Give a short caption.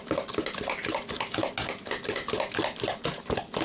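A hand-held King Arthur dough hook stirring stiff bread dough in a stainless steel bowl, the utensil scraping and knocking against the metal and squelching through the dough as the wet and dry ingredients are mixed. It starts with scattered strokes.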